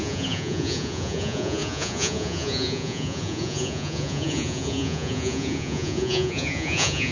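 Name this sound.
birds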